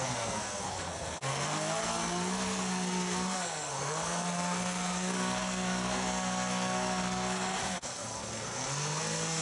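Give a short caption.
Two-stroke chainsaw running at high revs as it cuts into a wooden log.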